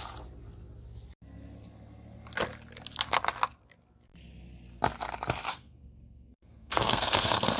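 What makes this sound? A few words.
car tyre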